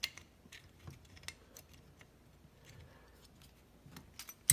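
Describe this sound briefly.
Small metal snowmobile brake parts clicking and clinking as they are handled and worked together by hand: a self-adjuster piece being fitted through its spring in the brake caliper. Irregular light clicks.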